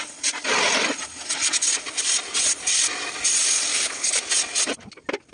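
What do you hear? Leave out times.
Oxy-fuel cutting torch cutting through a steel truck chassis rail: a steady hiss with crackling from the sparks and molten metal, dropping out abruptly a few times.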